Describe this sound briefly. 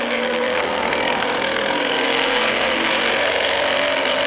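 Suzuki V-Strom DL650 motorcycle's V-twin engine running at road speed, its pitch rising and falling several times as the throttle opens and closes through the bends, with steady wind rush.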